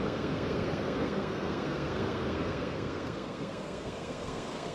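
Fast, turbulent mountain river rushing over stones and rapids: a steady roar of running water, dropping a little in level about two and a half seconds in.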